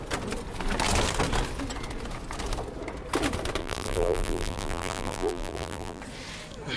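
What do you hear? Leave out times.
Domestic pigeons cooing in a loft, with several short flurries of wing flapping and clatter as one pigeon is caught by hand from the cage.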